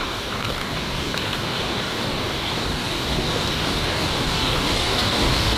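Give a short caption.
Hot tea poured from a metal camp pot into an enamel camp mug: a steady splashing stream that grows louder as the mug fills.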